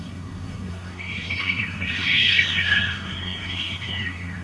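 A cat outside caterwauling: one faint, long, drawn-out yowl that wavers up and down in pitch, the 'nagoo' call of cats fighting.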